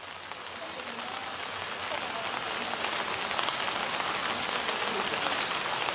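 Steady rain falling on hard surfaces, an even hiss with scattered drip ticks, fading in over the first few seconds.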